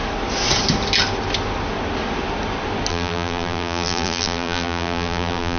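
Small clicks and scrapes of hard plastic and metal parts being handled on a disassembled hair dryer: a short cluster about a second in, a single sharp click around three seconds, and a few more clicks a little past four seconds.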